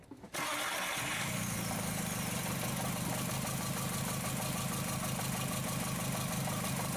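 The 2.0-litre four-cylinder engine of a 2004 Volkswagen Jetta starts about half a second in, with a short crank before it catches, then idles steadily. The engine has a misfire on cylinder 3, which is getting no spark.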